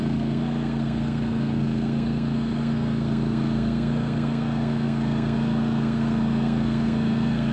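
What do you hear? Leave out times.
Tracmaster 740 two-wheel tractor's engine running steadily under load, driving a 75 cm power harrow through the soil.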